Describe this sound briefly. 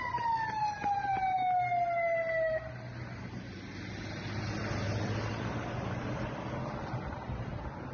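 An emergency vehicle's siren wails.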